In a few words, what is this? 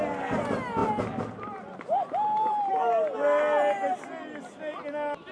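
crowd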